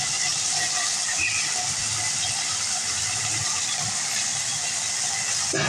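Potatoes and peas in masala sizzling steadily in oil in a steel pan; the masala has begun to release its oil, the sign that the dry sabzi is cooked. A sudden knock right at the end.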